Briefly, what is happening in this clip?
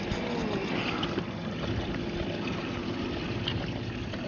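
Water trickling steadily in a boat's live bait well.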